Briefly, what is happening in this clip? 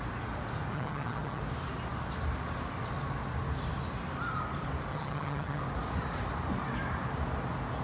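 Outdoor ambience of small birds chirping in short, high notes scattered throughout, over a steady low background rumble.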